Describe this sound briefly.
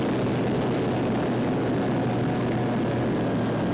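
Loud, steady rush of airflow and propeller noise on an RC aeroplane's onboard camera microphone, with the faint whine of its HeadsUpRC Brushless 480 Plus electric motor.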